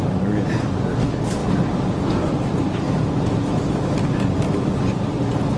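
Steady low rumble of room noise, with faint murmuring voices.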